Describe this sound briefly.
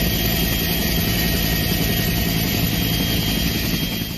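Helicopter engine and rotor noise heard from inside the cabin with the door open: a steady, loud drone with a steady high whine.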